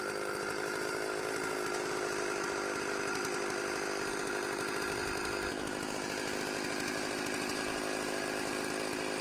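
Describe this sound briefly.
Stihl two-stroke chainsaw running at high revs under load, ripping lengthwise along a log to mill it into lumber.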